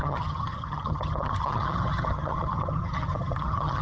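Water lapping and sloshing against a kayak hull, with a low rumble of wind on the microphone and scattered small ticks and splashes.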